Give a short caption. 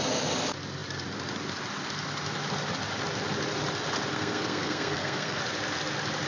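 N gauge model freight train running along the track: a dense, fast crackle of small metal wheels clicking over the rails, over the low hum of the model locomotive's motor.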